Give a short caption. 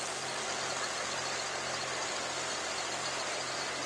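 International pulling tractor's engine idling steadily at the sled.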